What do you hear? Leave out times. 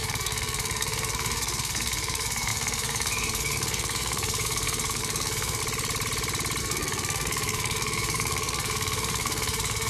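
Small engine of a homemade mini tractor running steadily with a fast, even chugging.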